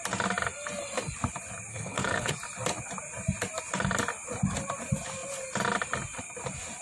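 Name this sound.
coil winder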